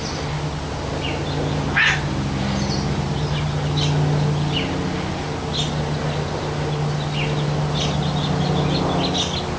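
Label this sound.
birds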